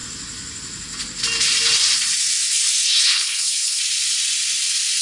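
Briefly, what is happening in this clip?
Pressure cooker letting off steam.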